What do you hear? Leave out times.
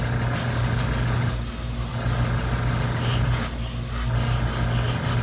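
Airbrush spraying flat black paint at a high starting air pressure.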